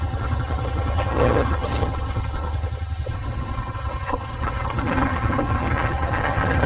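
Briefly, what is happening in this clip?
Yamaha Filano 125cc scooter's single-cylinder engine running under load as it climbs a rough, slippery dirt track, with the throttle opening up now and then.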